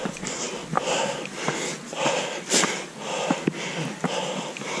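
Heavy, rapid panting of a trail runner climbing a steep rocky path, with sharp clicks of shoes and stones underfoot.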